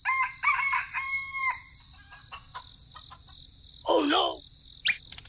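A rooster crowing once, in several pitched segments ending on a held note, over a steady background of insects and scattered bird chirps. About three and a half seconds in, a shorter, lower animal call wavers briefly.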